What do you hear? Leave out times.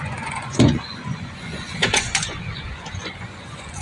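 A few sharp clicks and knocks of hard plastic and metal engine parts being handled as the upper intake manifold is lifted off the engine.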